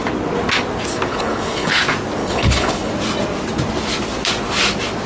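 A few scattered clicks and knocks, the loudest about two seconds in, with a low thump just after: a person moving about and sitting down at a table.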